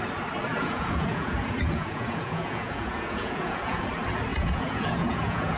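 Computer mouse clicks and keyboard key presses over a steady background hiss and low hum, with two sharper clicks about two seconds in and about four and a half seconds in.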